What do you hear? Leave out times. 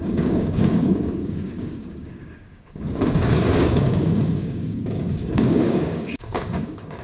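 Large aluminium checker plate dragged and scraped across a truck's roof in three long scraping pushes.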